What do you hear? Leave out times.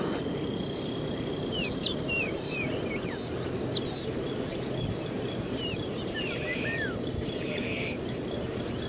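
Jungle ambience: many short chirping and whistled calls, some sliding up or down in pitch, over a steady high whine and a constant low rush of noise.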